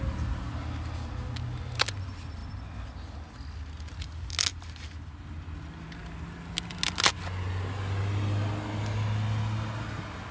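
A handful of short, sharp knocks and scuffs from worn-out Merrell Chameleon hiking shoes on concrete, the loudest a quick double knock about seven seconds in, over a steady low hum.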